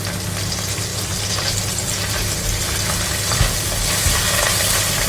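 Garlic oil sizzling steadily in a nonstick wok as fermented bean curd and minced garlic are stirred and mashed with a silicone spatula, with faint scrapes of the spatula on the pan.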